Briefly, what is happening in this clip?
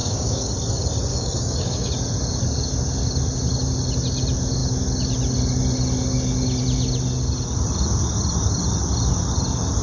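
A steady, shrill chorus of crickets and other insects, chirping in a fast, even pulse. Its level shifts a few times, and a low rumble runs underneath.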